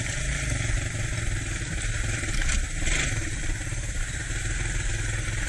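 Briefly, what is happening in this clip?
Three-wheeled ATC engine running steadily under way on a trail ride.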